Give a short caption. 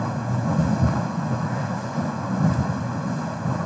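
Steady low background rumble, as of room or microphone noise.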